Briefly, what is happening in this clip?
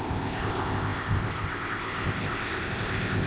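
Ocean surf breaking and washing up the beach, with wind rumbling on the microphone.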